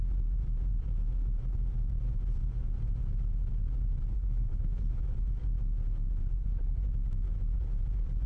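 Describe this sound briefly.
Cabin noise of an all-wheel-drive vehicle driving on a snow-covered road.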